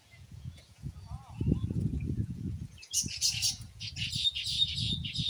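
Birds chirping: a short call about a second in, then a rapid run of high chirps through the second half, over an uneven low rumble.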